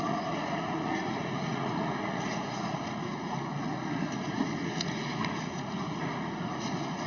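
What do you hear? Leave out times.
Indistinct murmur of many voices chattering in a large parliamentary chamber, a steady low hubbub with no single voice standing out.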